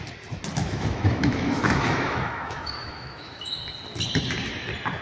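Bubble football in a sports hall: dull thuds and knocks of inflatable bumper balls bumping and a ball being kicked, echoing in the hall, with a few short high squeaks about three to four seconds in.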